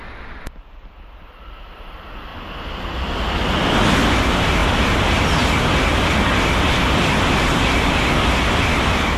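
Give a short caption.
Tokaido Shinkansen N700-series bullet train passing through the station at full speed without stopping.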